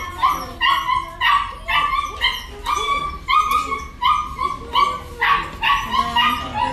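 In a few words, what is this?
dog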